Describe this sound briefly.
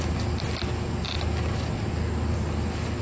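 A steady high-pitched insect drone over a low background hum, with scattered soft clicks and rustles as a hand works a zippered mesh butterfly cage.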